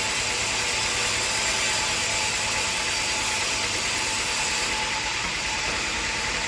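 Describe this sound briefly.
Sawmill band saw cutting teak timber: a steady mechanical running noise of the blade feeding through the wood.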